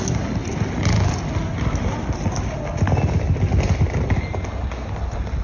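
Wheeled suitcase rolling over stone paving, its wheels clattering in quick irregular knocks at the paving joints.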